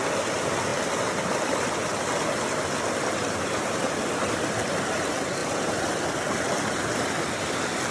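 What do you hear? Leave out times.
Shallow mountain stream rushing over rocks in white-water rapids: a steady, full rushing and splashing of water close by.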